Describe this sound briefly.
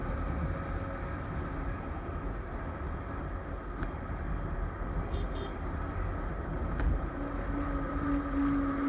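Wind rush and low road rumble on the microphone of a Suzuki two-wheeler riding at about 60 km/h in highway traffic, with a faint steady engine drone.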